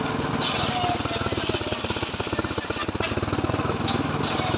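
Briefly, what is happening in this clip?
Homemade engine-driven circular sawmill (gergaji srekel) ripping a mahogany log into boards. The engine runs steadily while the high, hissing noise of the blade cutting the wood starts and stops several times as each cut is made, with two sharp knocks along the way.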